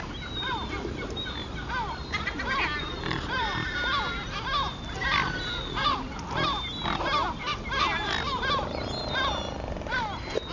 Gulls and Swans - Severnside, Worcester, UK
Recorded on the cathedral side of the river. The swans from the sanctuary across the river swim between these two sites according to who is feeding the most bread.